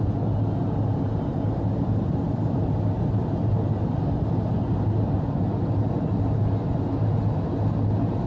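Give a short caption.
Car driving, heard from inside the cabin: a loud, steady rumble of road and engine noise with a low hum, starting abruptly.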